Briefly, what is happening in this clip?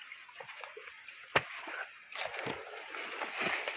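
Footsteps and rustling through wet jungle undergrowth and over rocks: leaves and branches brushing, with sharp snaps and knocks scattered throughout.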